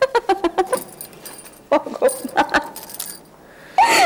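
A woman giggling in two short runs of laughter, the second starting about two seconds in.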